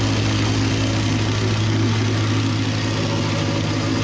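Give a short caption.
Gas-powered vibratory plate compactor running with a steady drone as it is walked over the crushed-gravel base of a sidewalk form, compacting the base before the concrete is poured.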